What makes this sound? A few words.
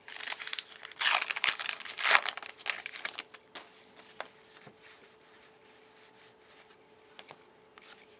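card pack wrapper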